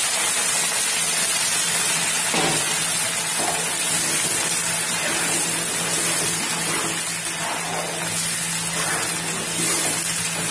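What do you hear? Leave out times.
Hot water sizzling as it meets fried broken wheat (daliya) in a hot non-stick pan. The sizzle dies down gradually as the pan is stirred with a spatula, which makes a few light knocks and scrapes.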